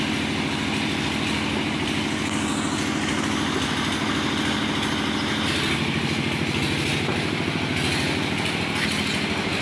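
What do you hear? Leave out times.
A small engine idling steadily, with a couple of brief knocks.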